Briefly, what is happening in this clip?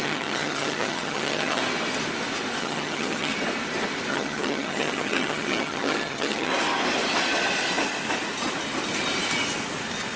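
Long freight train of empty intermodal well cars rolling steadily past, its wheels running over the rails.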